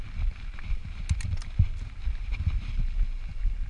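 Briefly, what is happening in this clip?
Wind buffeting a chest-mounted action camera's microphone while a 2017 Yeti SB5 full-suspension mountain bike rolls over a rocky dirt trail, with an uneven low rumble from the tyres and occasional clicks and rattles from the bike.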